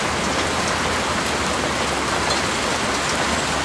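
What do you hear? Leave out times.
Steady rain falling: an even hiss with scattered drop ticks.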